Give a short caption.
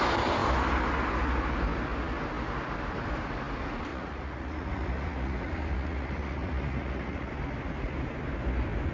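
Steady city road-traffic noise.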